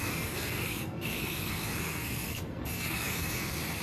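Aerosol spray can of Rust-Oleum gloss clear coat hissing steadily as it sprays, briefly let off twice: about a second in and again near three seconds.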